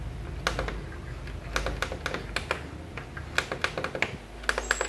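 Plastic buttons on the equalizer cursor-control pad of a Sony LBT-V550 hi-fi stack being pressed over and over: a string of faint, irregular clicks, some in quick pairs.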